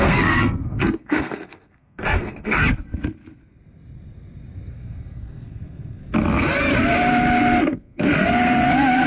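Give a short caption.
FPV quadcopter's brushless motors and propellers whining, the pitch rising and falling with the throttle.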